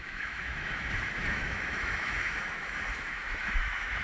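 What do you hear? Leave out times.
Surf washing over rocks, with wind buffeting the microphone in low, uneven gusts.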